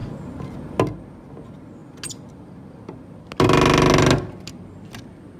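Black-rumped flameback woodpecker drumming its bill on the wooden window frame: scattered single taps, then one very rapid drum roll just under a second long about three seconds in.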